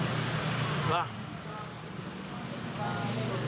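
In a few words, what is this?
road traffic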